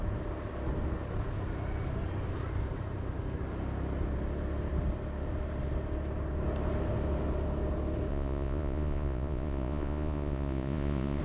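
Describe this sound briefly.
Steady drone of the engine and road noise from a vehicle driving along a paved road.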